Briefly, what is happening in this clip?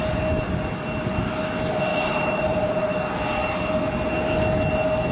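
Airliner's engines running steadily, a constant whine over a broad rush of engine noise with no build-up or fade.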